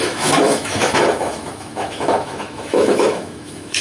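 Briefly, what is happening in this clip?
Plastic terminal blocks being handled and clicked onto a steel DIN rail: irregular sharp clicks and clacks, about six louder ones with lighter ticks between.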